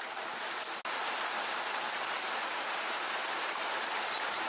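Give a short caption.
Thunder rumbling over light rain.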